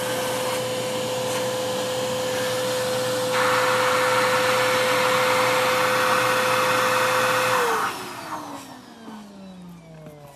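Vacuum cleaner running with a steady whine and rushing air, the air noise growing louder about three and a half seconds in. About seven and a half seconds in it is switched off and the motor winds down, its pitch falling away as it fades; a sharp click near the end.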